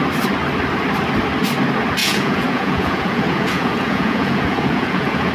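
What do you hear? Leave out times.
Steady rumbling background noise, with a few short faint clicks as the sliced apple's wedges are handled in a glass bowl.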